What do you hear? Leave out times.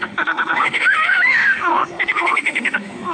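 A chorus of pond frogs calling.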